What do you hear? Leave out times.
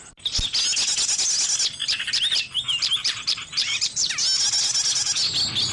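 Bird-lure recording.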